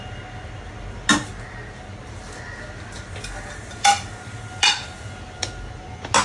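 A kitchen utensil clinks sharply against a bowl four times, unevenly spaced, with a short ring after each. The two clinks in the middle are the loudest.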